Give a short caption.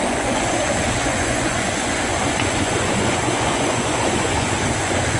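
Shallow river water flowing steadily, an even rushing sound.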